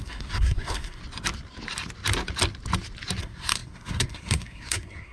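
Irregular light clicks and taps of a hand tool undoing the screw and 10 mm bolt that hold a car's air intake pipe in place, scattered throughout.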